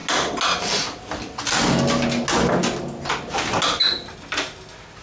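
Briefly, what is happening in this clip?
Mitre guillotine chopping small pieces of hardwood: a run of sharp clunks and knocks as the blades cut and the pieces are set against the fence.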